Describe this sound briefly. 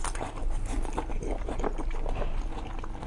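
Close-up eating sounds: biting into and chewing soft, sauce-dipped meat-filled dumplings, with many small wet mouth clicks and smacks.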